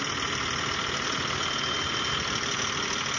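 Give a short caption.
Heavy diesel engine of construction equipment running steadily.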